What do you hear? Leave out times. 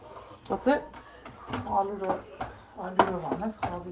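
Wooden spoon knocking and scraping against a frying pan as thick, crumbly semolina halva is stirred, in a scatter of sharp taps. Voices talk quietly alongside.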